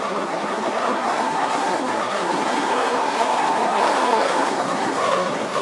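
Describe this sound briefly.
Harbour water rushing and splashing along the hull of a moving sightseeing ship, with wind buffeting the microphone and passengers' voices faintly in the background.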